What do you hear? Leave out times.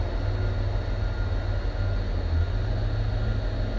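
An engine running steadily, heard as a continuous low rumble with a few faint steady higher tones over it.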